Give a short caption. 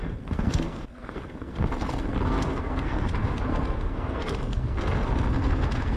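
Mountain bike descending a rough downhill track at speed: wind rushing over the microphone, tyres running over dirt and rock, and the bike knocking and rattling over the bumps.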